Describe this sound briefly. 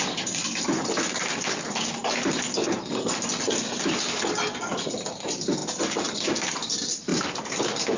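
Light rain pattering and dripping on leaves and the ground: many irregular small ticks over a steady high hiss.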